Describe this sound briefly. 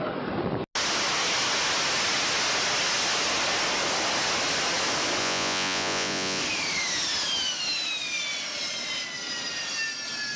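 AV-8B Harrier's Rolls-Royce Pegasus turbofan at full power for a deck takeoff, a loud steady jet roar.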